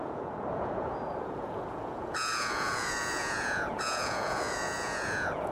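A large bird gives two long, harsh calls in a row, each about a second and a half, over a steady background rush.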